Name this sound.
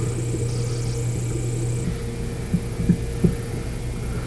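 hum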